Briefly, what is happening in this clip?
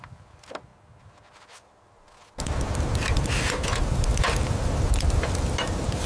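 A cannon shot dies away to near silence.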